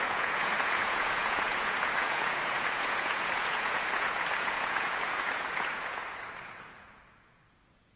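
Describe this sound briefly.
Concert audience applauding steadily.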